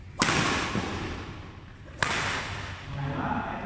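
Badminton rackets striking a shuttlecock twice, about two seconds apart, each sharp crack followed by a long echo in the hall.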